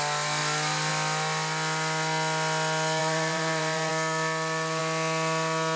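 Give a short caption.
Small router motor spinning a homemade generator.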